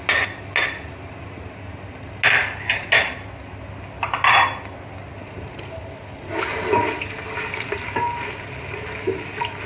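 A spoon knocks and scrapes ginger-garlic paste off a plate into a pressure cooker, giving several sharp clicks in the first few seconds. From about six and a half seconds in, the paste sizzles in hot oil as a spatula stirs it.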